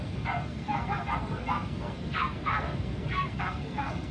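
A dog barking repeatedly, short barks in quick irregular succession, about two or three a second, over a steady low background rumble.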